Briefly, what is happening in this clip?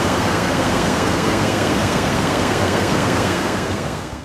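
Steady outdoor rushing noise with no animal calls.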